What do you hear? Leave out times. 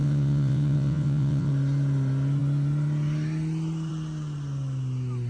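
Lifted Jeep's engine running at steady, moderate revs as it crawls up a rock ledge. The pitch rises and falls gently with the throttle.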